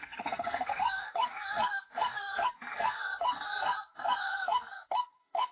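White-breasted waterhen calling: a loud, short note repeated about twice a second. A rapid stuttering series runs over it at the start, and harsher croaking calls are layered in through the middle, until only the plain repeated note is left near the end.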